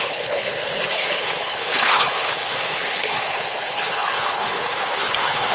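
Steady outdoor background hiss, broken by a few short sharp clicks, the loudest a brief burst about one and a half seconds in.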